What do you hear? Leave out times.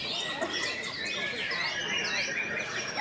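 White-rumped shamas singing, several at once: a dense, continuous tangle of rapid rising and falling whistles and chattering phrases.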